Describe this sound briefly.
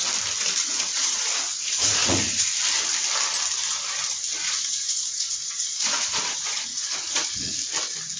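Food frying in hot oil in a pan: a steady sizzling hiss, with a few faint clicks and knocks.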